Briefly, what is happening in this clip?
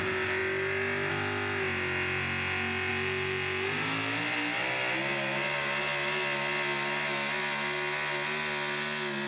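Chevy square-body Pro Stock 4x4 pulling truck's engine running flat out while pulling a weight-transfer sled down the dirt track.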